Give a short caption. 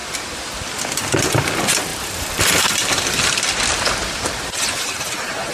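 Mountain bike riding the drop: a few sharp clatters as it rolls off the wooden ramp.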